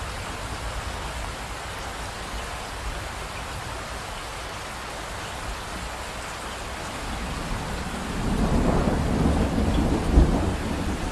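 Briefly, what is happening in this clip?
Steady rain hiss.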